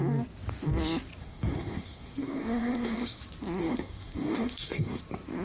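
Eight-day-old Labrador Retriever puppy grunting and whimpering in about six short calls, one longer in the middle, while its claws are being clipped. A couple of sharp clicks from the steel nail clipper.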